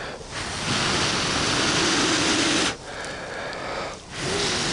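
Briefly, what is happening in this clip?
A person blowing into a grass tinder nest to coax a rope-lighter ember into flame.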